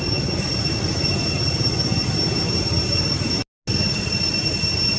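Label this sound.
cicada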